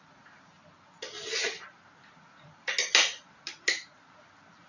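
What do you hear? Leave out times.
Metal spoon scraping and clinking against the inside of a large metal cooking pot while mixing layered biryani rice.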